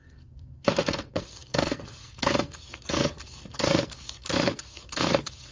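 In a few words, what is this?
pull start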